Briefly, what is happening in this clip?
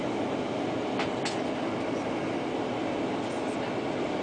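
Steady roar of cabin noise inside a WestJet Boeing 737 on its descent to land: engine and airflow noise heard from a window seat.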